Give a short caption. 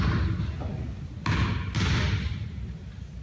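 A basketball bouncing on a hardwood gym floor, each bounce echoing in the hall.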